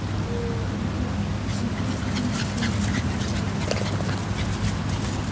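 Rat terrier panting, a run of short quick breaths starting about one and a half seconds in, over a steady low hum.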